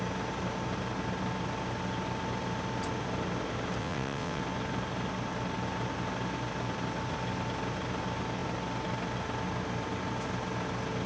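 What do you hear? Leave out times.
Heavy crane machinery running steadily: a constant low engine drone with a steady high whine over it, unchanging throughout.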